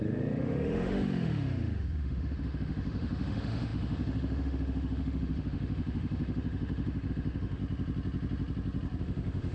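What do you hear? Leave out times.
Kawasaki Ninja 400's parallel-twin engine heard from on the bike.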